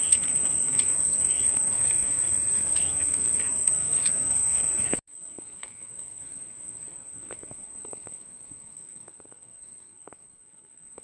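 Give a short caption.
Steady, high-pitched insect drone with faint scattered ticks.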